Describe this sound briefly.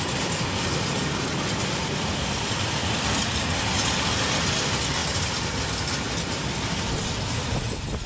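Freight train of empty stanchion flat wagons rolling past at close range.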